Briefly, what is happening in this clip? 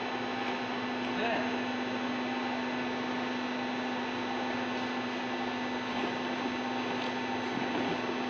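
Hydraulic baling press power pack (electric motor and pump) running with a steady hum while the ram is idle and the chamber is being loaded. Faint rustles of cardboard are pushed in now and then.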